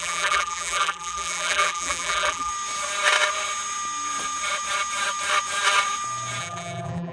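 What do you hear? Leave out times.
Flat chisel cutting the bloodwood end of a box spinning on a wood lathe: a rough scraping cut with irregular sharp strokes, throwing shavings.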